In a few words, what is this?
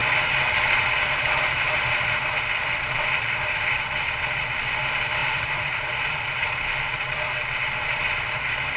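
car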